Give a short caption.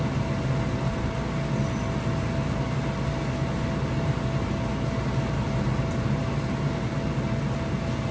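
Steady mechanical hum of an ice bath's chiller unit running.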